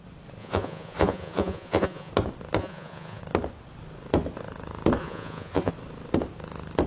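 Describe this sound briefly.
Footsteps of boots on a wooden floor, one after another, as people walk past, over a cat's low steady purr.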